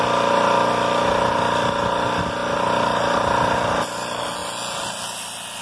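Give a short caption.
Bench grinder's electric motor running with a steady hum. The sound shifts abruptly a few times.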